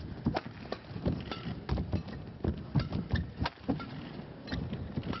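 Badminton rally: rackets striking the shuttlecock in a quick, irregular series of sharp hits, mixed with players' shoes on the court.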